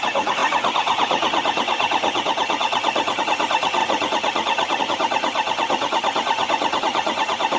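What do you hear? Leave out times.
Ford 6.0 Power Stroke V8 turbodiesel turning over on its starter.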